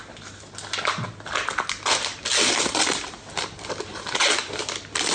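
Gift wrapping paper crinkling and rustling in irregular bursts as a present is unwrapped by hand, loudest about two seconds in and again near the end.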